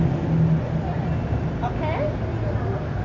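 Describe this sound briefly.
Street traffic: cars and motorbikes passing at low speed.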